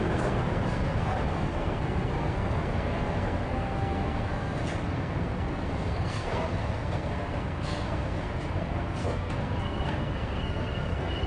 Ciaotou, Kaohsiung - Corner
Traffic Noise, Sony ECM-MS907, Sony Hi-MD MZ-RH1
橋頭區 (Ciaotou), 高雄市 (Kaohsiung City), 中華民國, 29 March 2012